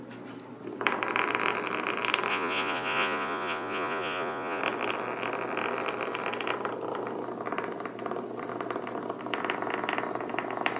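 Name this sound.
fabric bags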